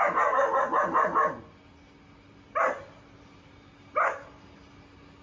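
German shepherd puppy, about four months old, barking: a quick run of about eight barks about half a second in, then two single barks a second and a half apart.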